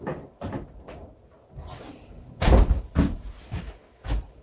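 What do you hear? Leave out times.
Refrigerator door opened and shut while a mayonnaise jar and a package of ham are set inside: a string of light knocks and clatters.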